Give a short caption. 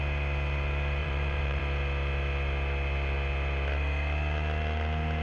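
Motorcycle engine running at a steady cruising speed, heard from on board, holding a nearly constant pitch with only slight rises and falls.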